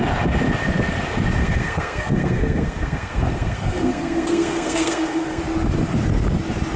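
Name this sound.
train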